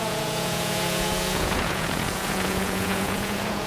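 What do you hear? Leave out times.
Engine of a small propeller aircraft running steadily with wind rushing over the microphone.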